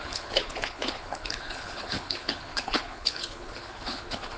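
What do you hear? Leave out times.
Close-miked chewing and biting of a frozen chocolate-coated banana, its hard chocolate shell giving many small, irregular crunches and clicks.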